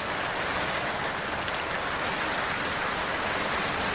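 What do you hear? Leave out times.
Steady rain falling, an even dense patter with a few sharper drop hits now and then.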